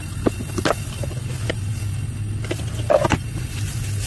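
A few sharp clicks and knocks of camping gear being handled: small metal fuel tins and stove parts picked up and set down, about a second in and twice just after three seconds, over a low steady hum.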